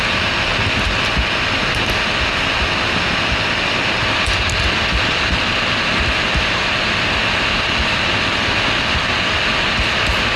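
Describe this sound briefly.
Steady fan-like room hum with a few faint, scattered clicks from a computer mouse and keyboard as a spreadsheet is being worked.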